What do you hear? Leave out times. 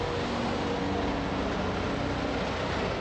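Semi truck's diesel engine running as the tractor rolls slowly, under a steady roar of road and running noise.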